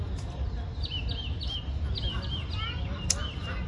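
A songbird chirping a quick run of short, repeated up-and-down notes over a low outdoor rumble, with a single sharp snip of scissors cutting herb stems about three seconds in.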